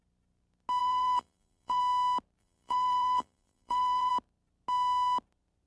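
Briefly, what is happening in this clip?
Countdown beeps on a broadcast videotape leader.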